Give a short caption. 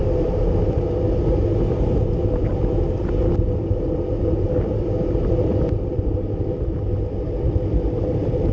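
Steady low rumble of wind buffeting a bike-mounted camera's microphone, mixed with road-bike tyres rolling fast on asphalt.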